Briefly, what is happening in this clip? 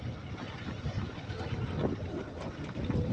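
A motorcycle running along a bumpy gravel road, with wind buffeting the phone's microphone and short knocks and rattles from the bumps.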